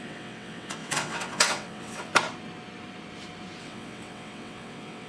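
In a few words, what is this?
plastic part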